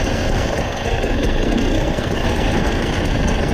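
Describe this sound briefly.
Husqvarna TE250i single-cylinder two-stroke dirt bike engine revving up and down in short throttle bursts while riding slowly over loose rocks.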